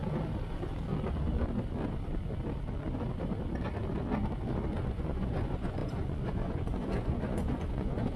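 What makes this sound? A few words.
motorcycle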